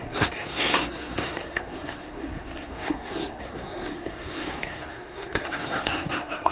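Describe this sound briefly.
Two dogs play-wrestling, panting and huffing in short breathy bursts, with scattered small clicks from their mouths.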